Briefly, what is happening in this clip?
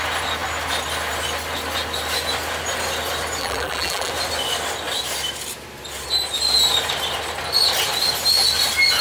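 Heavy construction machinery working: a steady low engine drone under continuous high-pitched metallic squealing.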